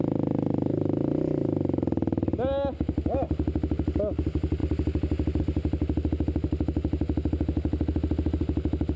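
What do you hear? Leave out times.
Dirt-bike engine idling steadily.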